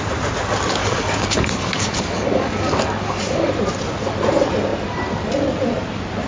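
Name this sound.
dove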